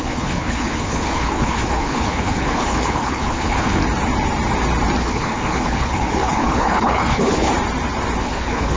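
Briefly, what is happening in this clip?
Odakyu electric commuter train running at speed, heard from inside the carriage: a steady low rumble of wheels on rail as it passes a station platform.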